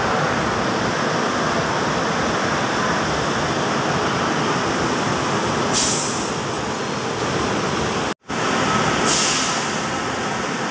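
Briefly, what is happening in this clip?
Steady bus terminal din: diesel buses idling and pulling through.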